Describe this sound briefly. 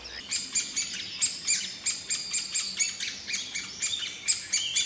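Bird calls.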